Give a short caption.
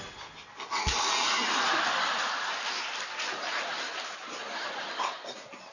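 Group of men laughing hard.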